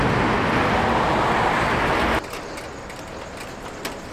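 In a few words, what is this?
traffic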